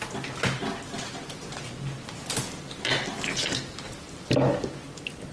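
Eating and food-handling sounds at a seafood boil: a few scattered sharp clicks and wet squishes as king crab legs and shellfish are handled and dipped in sauce, the loudest about three-quarters of the way in.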